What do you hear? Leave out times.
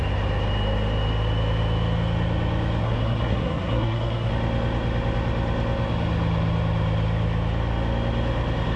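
Caterpillar C15 diesel engine of a Peterbilt 379 truck running steadily, with a faint high whine that wavers slightly in pitch above the engine sound.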